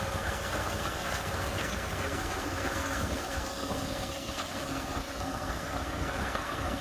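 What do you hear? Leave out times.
Small petrol engine of a portable drum concrete mixer running steadily.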